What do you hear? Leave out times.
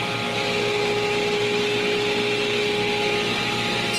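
Sliding table saw running with a steady hum.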